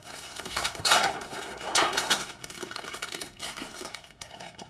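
Dry uncooked rice grains rattling and shifting as a glass cup is scooped through them in a metal pot, loudest about one and two seconds in.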